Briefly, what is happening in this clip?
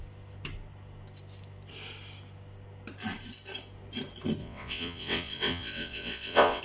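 Kitchen knife scaling a whole tilapia in a stainless steel sink. It starts with a few scattered scrapes and clicks.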